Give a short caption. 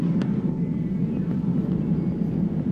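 Shopping cart rolling over a hard store floor: a steady low rumble from the wheels, with a few light rattles and clicks.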